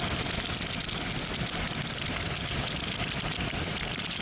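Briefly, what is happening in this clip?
Steady rush of wind and road noise on a moving Yamaha MT-07 Tracer, with its 689 cc parallel-twin engine running underneath at cruising speed, still in its break-in period.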